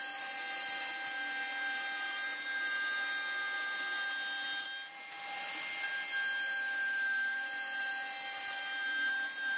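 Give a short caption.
Handheld router mounted in a router table running at full speed with a steady high whine while its bit cuts a rebate along the edge of a wooden board fed against the fence in repeated passes. The sound drops briefly a few times as passes end and the board is repositioned.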